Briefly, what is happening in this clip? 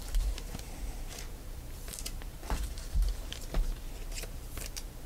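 Trading cards being handled and laid on a table: scattered faint clicks and soft taps, with a few low thumps.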